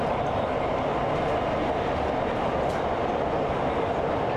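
Metro train running at speed, heard from inside the passenger car: a steady rumble and rush of wheels on track. A thin high tone sets in near the end.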